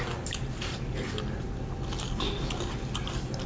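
Close-up eating sounds: people chewing and biting food, with a scatter of short mouth clicks.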